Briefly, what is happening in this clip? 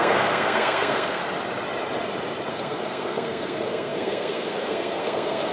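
Ocean surf.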